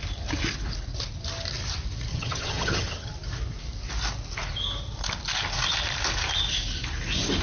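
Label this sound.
leaves rustling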